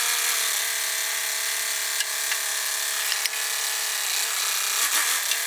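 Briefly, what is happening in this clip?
Loader-backhoe tractor engine running steadily while the front loader's hydraulics lower a slung load, its pitch wavering slightly.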